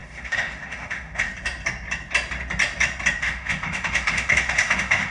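Ratcheting screwdriver clicking quickly as it backs out a screw on a shower valve trim plate, starting about half a second in and growing louder.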